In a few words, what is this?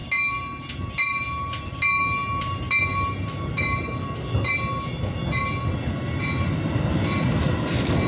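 crossing bell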